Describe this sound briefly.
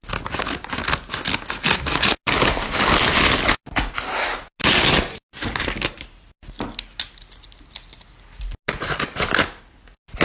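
Hands pressing and squeezing squishy fidget toys: a drawn-on paper squishy, a foam squishy and stress balls.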